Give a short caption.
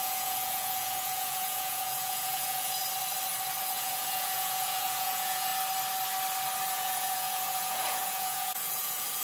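Horizontal band sawmill blade cutting lengthwise through a large squared log: a steady hiss of the blade in the wood over a constant whine.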